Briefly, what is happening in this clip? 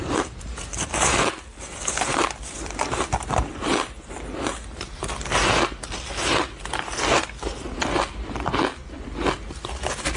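Close-miked biting and crunching of fluffy, frosted ice: crisp irregular crunches with chewing in between.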